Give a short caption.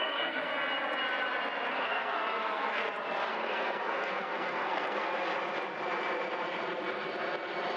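Airbus A320 jet engines at take-off/climb thrust as the airliner passes overhead and climbs away: a loud, steady rush with whining tones that slowly fall in pitch as it recedes.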